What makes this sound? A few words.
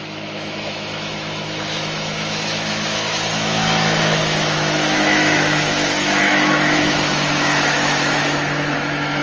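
outboard motor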